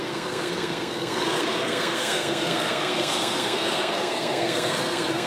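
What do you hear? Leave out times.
Gas torch flame burning with a steady roar as it heats a flanged copper boiler plate to anneal it, softening copper that has work-hardened during flanging.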